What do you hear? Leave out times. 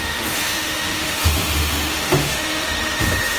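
A 3 kW barrel-top wet/dry swarf vacuum runs with a steady rush of air and a thin high tone as its hose sucks metal chips off a machine-tool table.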